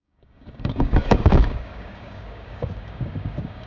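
Handling noise inside a car cabin: a quick run of knocks and clicks about a second in, then quieter rustling and the odd click as people settle into the seats.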